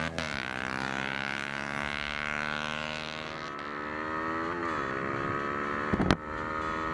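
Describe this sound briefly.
Honda Supra GT-R 150 motorcycle engine accelerating hard from a standing start.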